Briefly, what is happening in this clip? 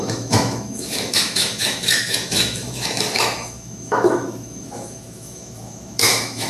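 An LED bulb's threaded screw base turning in a plastic lamp socket.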